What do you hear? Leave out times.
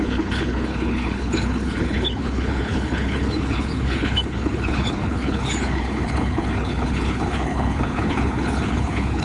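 Heavy diesel earthmoving machinery running steadily under load with a dense mechanical clatter.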